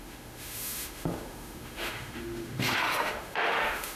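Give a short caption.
A cloth pad rubbed back and forth over the wooden and sheet lining of a glue-up frame, quick hissy strokes applying paste wax.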